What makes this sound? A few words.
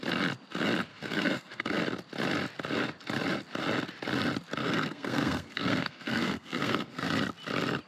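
hand saw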